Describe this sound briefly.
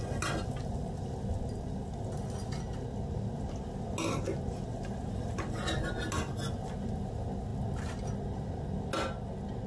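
A metal ladle clinking and scraping against a small stainless-steel saucepan while scooping fried boondi out of hot oil: a dozen or so separate clinks, spaced irregularly.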